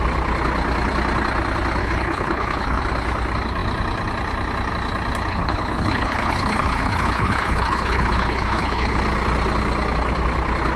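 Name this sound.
truck engine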